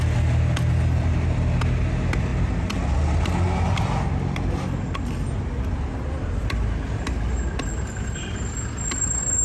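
Small hatchet (tesha) chopping into a block of wood on a stump, sharp strikes coming steadily somewhat under two a second, over the steady low rumble of road traffic and a running vehicle engine.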